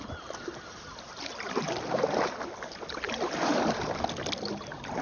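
Water splashing and lapping around a sea kayak as it is paddled through calm sea, the sloshing swelling and easing with the strokes.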